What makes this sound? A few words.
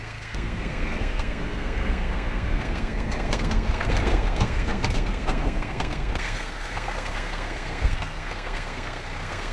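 engine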